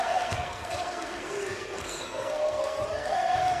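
A basketball being dribbled on a hardwood court, a few low bounces, under the steady noise of an arena crowd.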